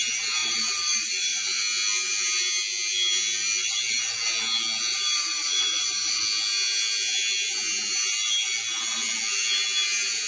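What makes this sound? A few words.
angle grinder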